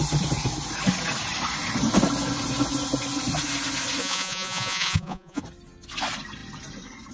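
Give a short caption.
Kitchen tap running into a stainless steel bowl of asparagus in a steel sink, with hands swishing the spears in the water.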